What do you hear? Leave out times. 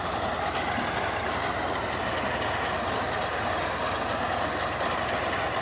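Tractor diesel engine running steadily under load, together with the mounted reaper's cutter bar working through standing paddy (rice).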